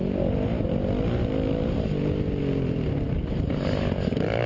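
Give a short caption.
Off-road dirt bike engine running hard, its pitch rising and falling again and again as the rider throttles up, shifts and backs off along the trail, heard from a helmet-mounted camera.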